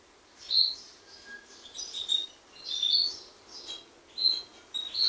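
European goldfinches calling: a string of faint, short, high chirps, about one every half second.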